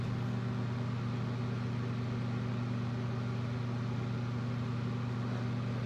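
Steady low electric hum, like a small motor running, with no clicks or knocks over it.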